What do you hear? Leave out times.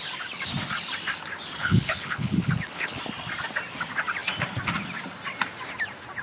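Broiler chickens peeping and clucking in many short, scattered chirps, with a few low thumps and clicks.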